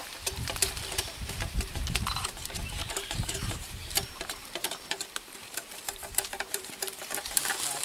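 Machete blade scraping and cutting along a sugar cane stalk, a run of short scrapes and clicks, with a louder scrape near the end. A low rumble runs under the first half.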